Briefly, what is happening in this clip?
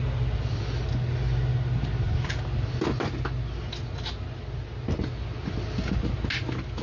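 Metal clinks and knocks as a steel gear puller is fitted over the transmission's gears.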